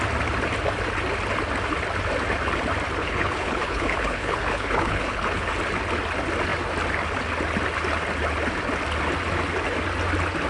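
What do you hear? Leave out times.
Small rocky creek running steadily, its water tumbling and splashing over a little cascade of stones.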